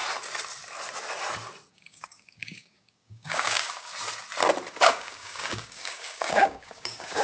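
Rustling and rubbing of a nylon pouch's fabric as it is handled: a stretch of dense rustling, a brief pause, then several short scuffs.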